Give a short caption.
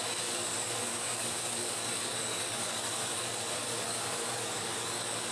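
Parrot AR.Drone quadcopter's four rotors whirring steadily as it flies low indoors, a constant high whine over a low hum.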